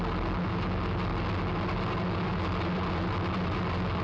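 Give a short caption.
Engine of a small snow-plowing vehicle running steadily under load, very loud and close to the microphone.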